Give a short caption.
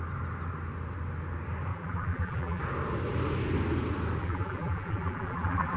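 Rumble of road traffic from a nearby highway: engine and tyre noise growing steadily louder as a vehicle approaches, over a constant low hum.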